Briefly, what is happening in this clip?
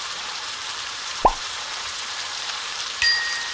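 Chicken curry sizzling steadily in a pan.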